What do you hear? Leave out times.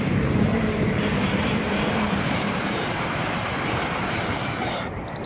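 Express passenger train passing at speed, a loud rush of wheels on rail and air with a steady hum.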